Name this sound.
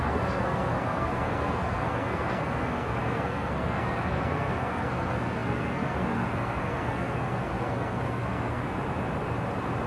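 city ambience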